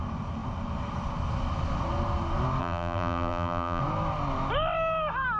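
Yamaha SuperJet stand-up jet ski's three-cylinder engine and jet pump running at speed, with a steady hiss of spray and wind. The engine pitch wavers with the throttle, and near the end a brief high whine rises and falls.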